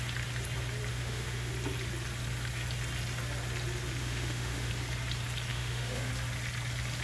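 Chicken pieces shallow-frying in oil in a pan: a steady sizzle with faint crackles, over a low steady hum. The sound drops out briefly near the end.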